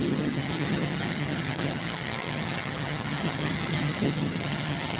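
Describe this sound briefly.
Vehicle driving through floodwater on a road, its wheels throwing up spray.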